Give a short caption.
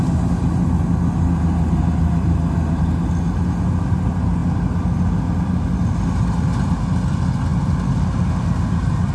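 Kubota DC-95 rice combine harvester's diesel engine running steadily as the machine travels away, its drone fading slightly.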